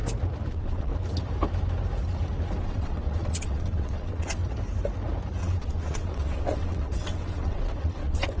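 Steady low rumble of a car's engine idling, heard from inside the cabin, with a few faint clicks scattered over it.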